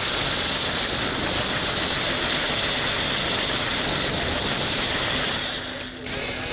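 Lego Technic plastic gearbox running, driven by Lego Mindstorms NXT motors: a steady, dense clatter of plastic gears meshing and spinning. The sound dips briefly about six seconds in, then picks up again.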